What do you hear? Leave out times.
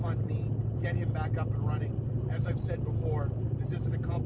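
Steady low drone of a moving car heard from inside the cabin, engine and road noise running evenly, with a man's voice talking over it.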